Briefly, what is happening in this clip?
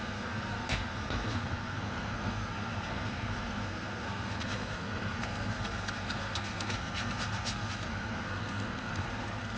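Egg and bread frying in a non-stick pan: a steady sizzle over a low hum, with scattered clicks and knocks of the pan and utensils.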